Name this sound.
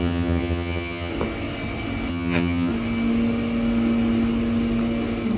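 hum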